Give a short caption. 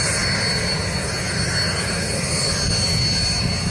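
Firefighting aircraft engines, a steady drone from the water-bombing planes and helicopters working over the fire, with wind rumbling on the microphone.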